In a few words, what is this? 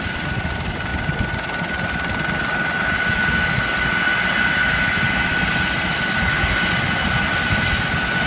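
helicopter engine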